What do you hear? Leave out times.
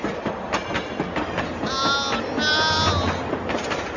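Train running sounds: a steady, rapid clattering throughout.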